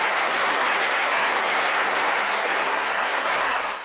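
Audience applauding, a steady dense clapping that fades and cuts off just before the end.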